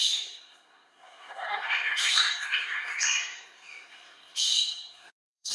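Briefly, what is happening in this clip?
Parrot calls.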